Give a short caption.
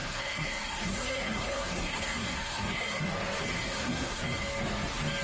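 Narrow-gauge steam locomotive No. 40 hissing steam as it stands ready to depart.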